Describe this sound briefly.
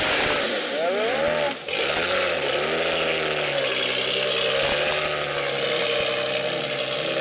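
Nissan Patrol 4x4's engine revving up and down as it crawls up a loose dirt climb, its pitch rising and falling over and over.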